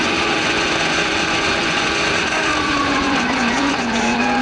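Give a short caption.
Legends race car's Yamaha motorcycle four-cylinder engine running hard at high revs, heard from inside the cabin over wind and road noise.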